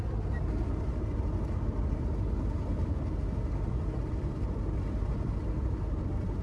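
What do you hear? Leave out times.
Steady road rumble and tyre noise of a car driving on a highway, heard inside the cabin.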